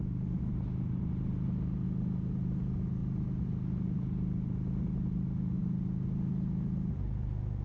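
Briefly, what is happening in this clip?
Harley-Davidson touring motorcycle's V-twin engine pulling along a winding road, with wind rushing over the microphone.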